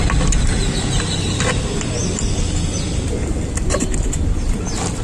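Scattered light metallic clicks and taps as a Hero Honda Passion Pro's piston is handled and fitted onto the connecting rod, metal tools and rods touching the piston and crankcase. A small cluster of clicks comes near the start, a sharper tick about two seconds in, and another cluster about three and a half seconds in, over faint outdoor background noise.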